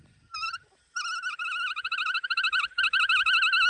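An alpaca's high, warbling call: a short call about half a second in, then one long wavering call that falls away at the very end.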